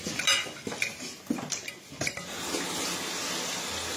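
Dishes and cutlery clinking, with one sharp ringing clink about half a second in, then a steady hiss from about two and a half seconds in.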